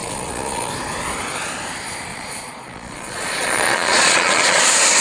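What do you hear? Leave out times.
A radio-controlled model jet flying past with its engine whining.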